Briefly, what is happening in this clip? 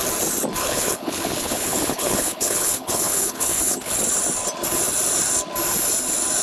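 A gouge cutting into a wood blank spinning on a lathe: a continuous scraping, hissing rasp of wood being peeled away as shavings, broken by frequent brief dips.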